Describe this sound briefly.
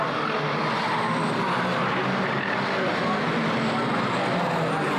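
A pack of National Saloon Stock Cars racing, several engines running and revving together with tyres skidding through the bends. The sound stays steady and loud throughout.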